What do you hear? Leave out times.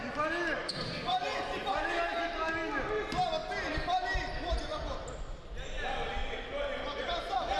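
Futsal ball being kicked and bouncing on a wooden hall floor, with short thuds that echo in the large hall.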